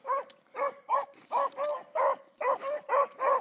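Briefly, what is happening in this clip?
Beagle baying on a scent trail.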